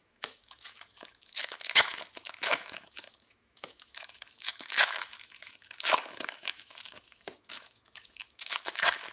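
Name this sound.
card pack wrapper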